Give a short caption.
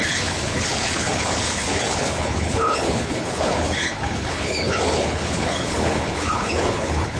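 Freight train cars rolling past at close range: a steady clatter and rumble of steel wheels on the rails. Short, high squeals from the wheels come through it now and then.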